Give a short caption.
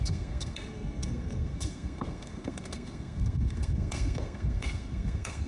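A ball bouncing and being dribbled on a concrete driveway: irregular sharp knocks, some close together, spread through the whole stretch.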